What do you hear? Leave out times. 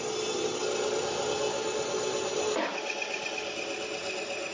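A power tool working wood: a steady whine over a grinding, rasping noise, broken off briefly a few times.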